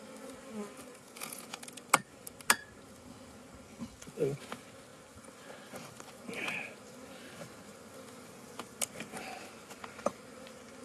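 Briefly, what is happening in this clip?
Honey bees buzzing around an opened hive.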